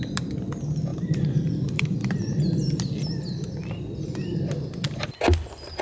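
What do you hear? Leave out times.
Small birds chirping in woodland, with scattered knocks and handling sounds as a plastic gutter pipe is cut and fitted as a ridge cap on a wooden cabin roof.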